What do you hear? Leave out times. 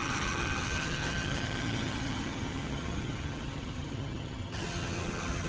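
Engines of yellow on-track maintenance machines, a ballast regulator and a tamper, running as they travel past on the rails with a steady rumble and a higher whine.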